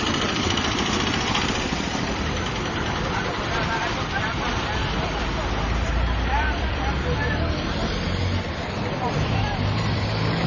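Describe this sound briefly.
Road traffic at a busy junction: engines of passing vehicles such as an auto-rickshaw and trucks.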